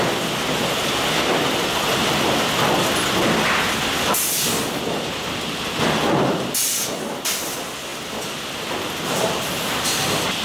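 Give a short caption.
A 12-foot sawmill lumber stacker running.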